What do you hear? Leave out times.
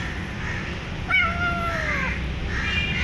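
Kitten meowing again and again.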